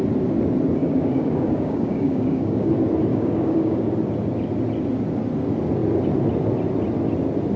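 Open-cockpit racing car's engine running while the car stands still, a steady low rumble.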